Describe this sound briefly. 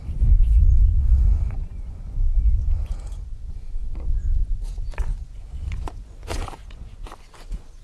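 Hands working on a person's oiled back and shoulders during a massage, with scattered short clicks and pats.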